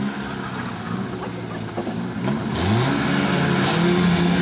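Several old demolition derby car engines idling and revving, overlapping; about two and a half seconds in, one revs up and the sound gets louder.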